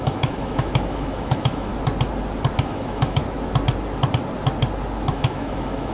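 Rapid, irregular clicking of computer controls while paging through photos, about three to four clicks a second and often in quick pairs.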